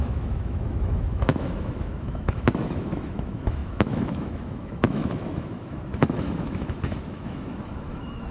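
Aerial firework shells bursting overhead, a sharp bang roughly every second over a continuous low rumble. Near the end comes a quick run of crackling pops.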